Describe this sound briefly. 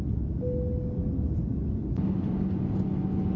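Jet airliner heard from inside the cabin beside the wing engine: a loud, steady low rumble of engine and airflow during takeoff and climb. It is made of short clips joined by sudden cuts.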